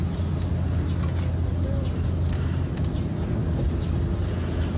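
A steady low background hum, with faint short high chirps, like small birds calling, every second or so, and one sharp click about four and a half seconds in.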